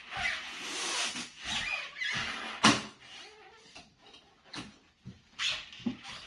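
Large latched hard-shell crate being shoved and turned by hand: rough scraping slides broken by knocks, with a sharp loud knock about two and a half seconds in and several smaller knocks later.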